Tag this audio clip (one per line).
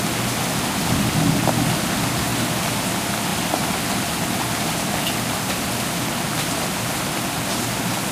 ambience
ambient
field-recording
lightning
nature
outdoor
rain
rainstorm
storm
thunder
thunderstorm
weather
wind